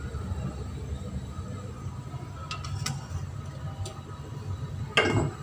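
Gas stove burner running with a quiet, steady low rumble under a pot of simmering noodles, with a few faint ticks. Near the end, a plastic ladle clatters against the ceramic pot as stirring begins.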